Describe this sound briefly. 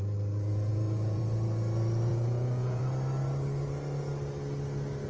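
Kawasaki Z1000 inline-four motorcycle engine under way, its pitch rising and falling as the rider works the throttle through a run of bends.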